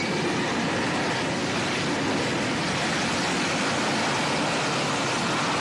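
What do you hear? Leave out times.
AV-8B Harrier II's Rolls-Royce Pegasus turbofan at high thrust for a vertical takeoff and hover: a loud, steady rush of jet noise.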